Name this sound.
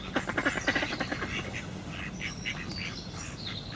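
duck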